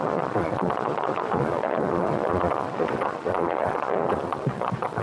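Battlefield gunfire: a dense, irregular crackle of many shots a second, with no let-up.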